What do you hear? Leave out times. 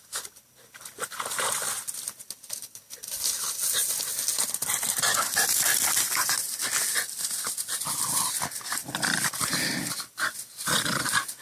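Dogs panting and scuffling as they play after a swim.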